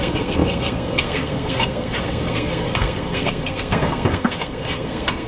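Metal wok ladle scraping and knocking against a steel wok as fried rice is stir-fried, over steady sizzling. The knocks come irregularly, with a few sharper ones about three and a half seconds in.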